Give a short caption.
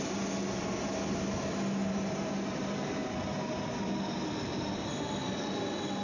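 E5 series Shinkansen pulling in along the platform and slowing: a continuous rush of train noise with several whining tones that fall steadily in pitch as it loses speed.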